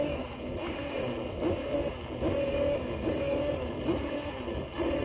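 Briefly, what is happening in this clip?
Electric motor of a battery-powered ride-on vehicle whining at a steady pitch over rumbling wheel and wind noise while driving.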